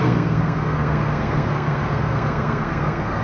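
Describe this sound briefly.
Car engine and tyre noise heard from inside a moving car, running steadily.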